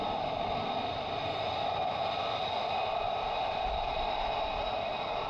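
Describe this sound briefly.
F-35A's F135 turbofan jet engine running steadily at low power: a constant whine with thin high tones over a steady rush, with no rise or surge.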